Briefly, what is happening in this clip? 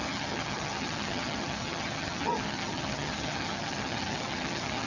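Steady rushing of Hemlock Falls, a small cascading waterfall pouring into its pool, even and unbroken throughout.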